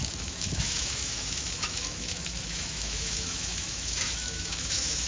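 Egg-battered pollack fillets sizzling in oil on a flat steel griddle, a steady frying hiss. A metal spatula scrapes and taps on the griddle, most sharply about half a second in.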